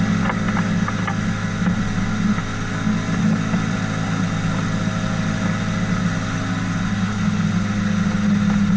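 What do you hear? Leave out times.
Engine and pusher propeller of a flying boat (an inflatable boat under a hang-glider wing) running hard while it skims over the water.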